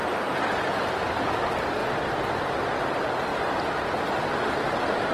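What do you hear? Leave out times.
Steady rush of flowing river water, even and unbroken, with no duck calls.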